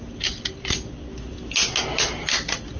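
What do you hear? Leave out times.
Balisong trainer being flipped.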